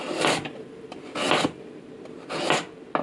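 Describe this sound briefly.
Chef's knife slicing a carrot into strips on a cutting board.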